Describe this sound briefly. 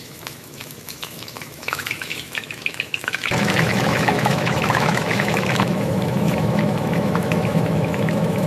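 Breadcrumb-coated burger deep-frying in hot oil in a kadai, the oil bubbling and crackling.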